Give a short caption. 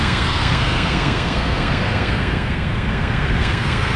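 Steady city street traffic noise, a dense, even rumble of passing vehicles with nothing standing out.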